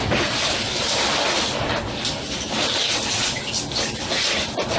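Wet fabric being scrubbed and rubbed together by hand in a basin of soapy water, with a swishing, squelching burst every second or so.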